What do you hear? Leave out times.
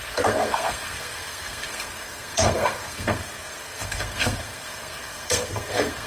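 Fish frying in oil in a pan, a steady sizzle, with metal utensils knocking and scraping against the pan several times as the pieces are turned.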